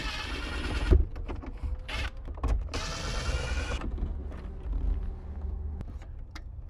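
Ridgid 18V cordless driver running twice in short bursts, each about a second long, backing out the 7 mm screws that hold the radio in the dash. Then light plastic clicks and rattles as the radio is pulled loose.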